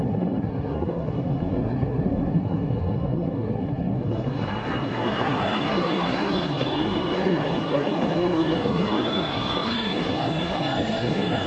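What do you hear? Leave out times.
Boeing 757-200 jet engines running as the airliner taxis after landing.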